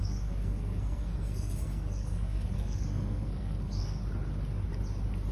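Steady low outdoor rumble with a few short, high, falling bird chirps scattered through it.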